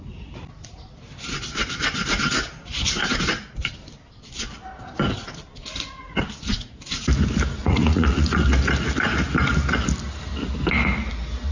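Stone pestle grinding and scraping chilies, garlic, salt and sugar against a stone mortar (ulekan in a cobek), making sambal. Repeated rubbing strokes that turn heavier and fuller about halfway through as the mixture becomes a paste.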